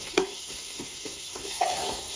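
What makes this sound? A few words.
frying food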